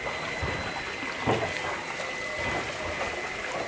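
Swimming-pool water lapping and trickling around people standing in it, with a brief splash about one and a half seconds in.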